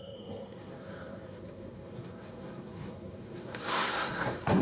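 A faint steady hum, then near the end a short scrape and a metallic clatter as the empty metal baking sheet is handled at the oven.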